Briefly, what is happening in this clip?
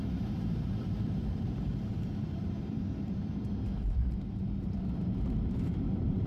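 Cabin noise of a Boeing 737-800 landing, heard from a seat near the wing: a steady roar from its CFM56-7B engines and the airflow.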